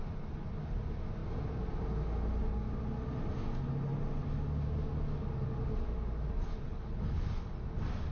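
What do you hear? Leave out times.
Inside a TTC city transit bus as it drives: a steady low engine and road rumble, with scattered clicks and rattles.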